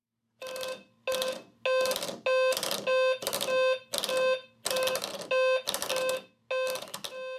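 Central Alert CA-360 alarm clock going off on alarm 1: about a dozen loud beeps of one steady pitch, roughly two a second. Under them runs a low steady hum from the bed shaker vibrating, as the 'all' alarm setting runs sound and shaker together.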